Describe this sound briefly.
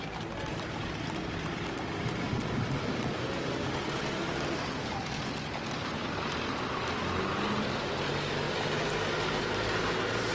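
Street traffic: vehicle engines running and passing.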